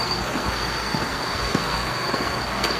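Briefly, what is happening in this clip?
Night insects, crickets, chirring in one steady high-pitched tone over a soft, even background hiss.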